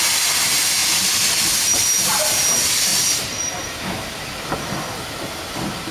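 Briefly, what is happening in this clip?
RSH 7151 steam locomotive starting away with its cylinder drain cocks open.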